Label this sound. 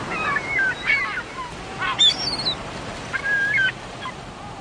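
ocean waves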